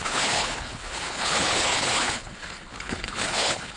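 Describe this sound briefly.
Rustling of fabric and nylon with scattered clicks and a few low knocks as a folding camp cot is assembled and handled.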